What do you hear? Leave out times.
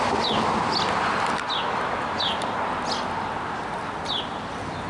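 A car passing close by and driving off, over steady traffic noise.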